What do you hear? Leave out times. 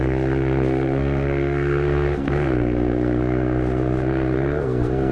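Pit bike engine being ridden hard, revving up and dropping back again and again as the rider accelerates, shifts and backs off through the corners and straights of a dirt motocross track. Heard from on board the bike.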